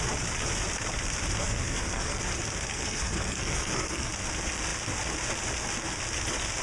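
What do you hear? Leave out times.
Hail falling with heavy rain, pelting the street, lawn and concrete walk: a steady, dense patter of many small hits.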